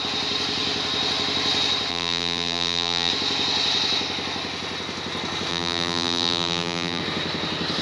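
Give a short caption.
Large sawmill band saw running steadily with a constant high whine, its blade cutting through a rain tree log as the wood is fed past it.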